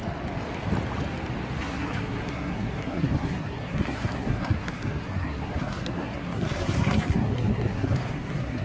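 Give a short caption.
Wind blowing on a phone's microphone over a steady noisy background, with uneven louder gusts and handling noise at times.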